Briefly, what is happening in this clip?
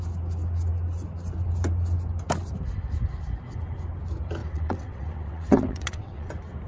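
Small clicks and metallic knocks of a screwdriver and hands working on a car audio amplifier's sheet-metal case as it is dismantled.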